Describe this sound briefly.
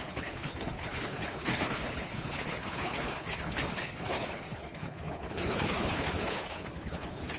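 1983 Unimog U1700L ex-army truck driving over badly corrugated dirt road: a loud, continuous rattling and drumming shake of the truck and its camper body over the ruts, under the running noise of the truck.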